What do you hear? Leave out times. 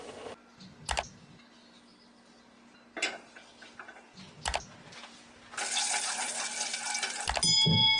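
Cooking sounds.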